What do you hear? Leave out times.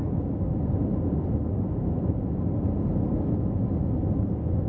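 Steady, low cabin noise of a jet airliner in flight, the engines and rushing air heard from inside the cabin at a window seat.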